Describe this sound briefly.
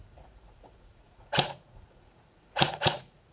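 Airsoft gun firing three single shots: one sharp crack.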